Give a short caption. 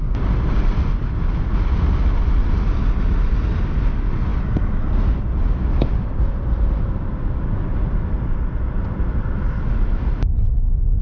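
Road and wind noise inside a moving car: a steady low rumble.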